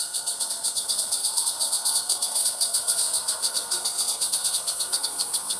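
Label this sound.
model steam locomotive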